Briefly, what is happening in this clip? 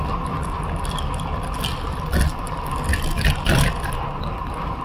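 Bicycle riding along an asphalt road.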